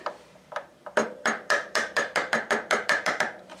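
Light metal-on-metal hammer taps, a few scattered at first and then a quick run of about a dozen at four to five a second, drifting a Triumph Bonneville's rear foot-peg fitting out of its mount.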